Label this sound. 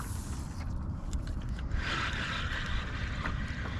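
fishing reel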